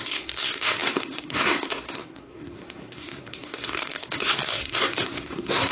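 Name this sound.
card pack wrapper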